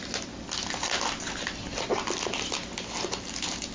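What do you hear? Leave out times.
Foil wrapper of a Topps Chrome baseball card pack crinkling and crackling in the hands as it is handled and opened.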